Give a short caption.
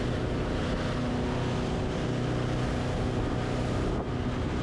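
Motorboat underway at speed: its engine gives a steady low drone under the rush of spray off the hull and wind buffeting the microphone.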